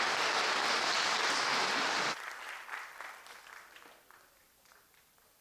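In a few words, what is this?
audience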